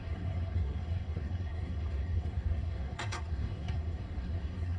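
A metal ladle clinks twice against the steel wok about three seconds in, with a lighter clink just after, over a steady low hum.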